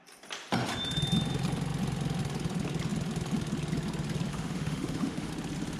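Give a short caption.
Fuel-injected Tohatsu 20 HP four-stroke outboard motor electric-started: a brief crank.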